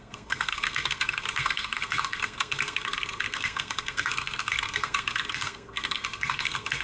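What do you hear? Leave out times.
Continuous fast typing on a custom-built 60% mechanical keyboard: a dense stream of key clicks.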